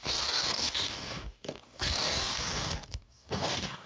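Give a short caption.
Handling noise from the recording device as it is carried with its lens covered: the microphone is rubbed and knocked in about four loud rustling bursts, with a few sharp clicks between them.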